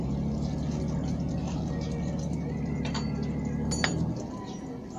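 A low, steady machine hum that cuts off about four seconds in, with two sharp metallic clicks shortly before it stops.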